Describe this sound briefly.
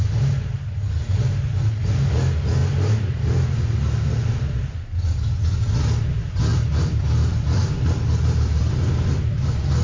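Chevrolet Opala Gran Luxo's engine running with a deep, steady exhaust rumble as the car is driven slowly out and back, its level dipping briefly a few times. The engine is still warming up after the car stood for about 20 days.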